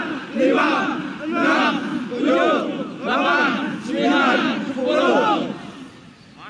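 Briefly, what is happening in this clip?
A large group of army recruits shouting together without a break. After a short pause, a brief whistle blast sounds.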